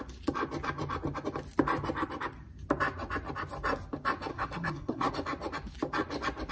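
A coin scratching the coating off a scratch-off lottery ticket: quick rasping strokes in runs, with short pauses every second or so as it moves from spot to spot.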